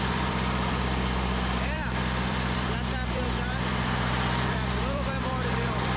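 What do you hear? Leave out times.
Deutz D 6006 tractor's air-cooled diesel engine running steadily under way, heard from the driver's seat.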